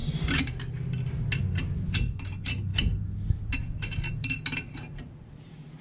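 A long steel bar clinking against a car's rear brake drum and hub: a string of sharp, ringing metal clinks over a low steady rumble that fades out near the end.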